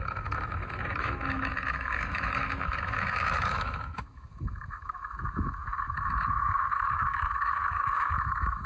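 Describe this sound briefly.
Small wheels of die-cast toy cars rolling along rough concrete, a steady grinding rasp.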